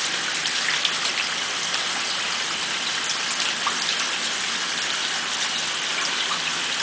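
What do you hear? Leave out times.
Steady rain falling on a flooded concrete patio and soaked lawn.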